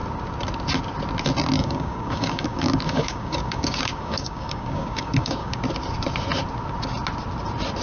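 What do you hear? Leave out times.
Origami paper being folded and creased by hand: irregular soft crinkles, clicks and rustles of the paper under the fingers, over a faint steady whine.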